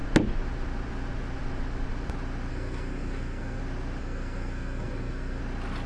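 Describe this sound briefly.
Hammer driving nails into plywood siding.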